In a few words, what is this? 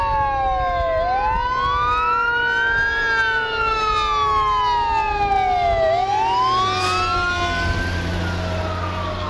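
siren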